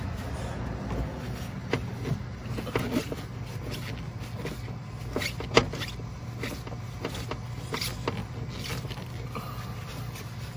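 Scattered light clicks and scrapes of a Phillips screwdriver working the armrest screws out of a plastic door trim panel, with one sharper click about five seconds in, over a steady low hum.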